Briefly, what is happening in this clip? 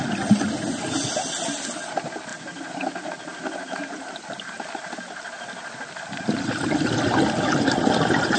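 Scuba diver breathing through a regulator underwater.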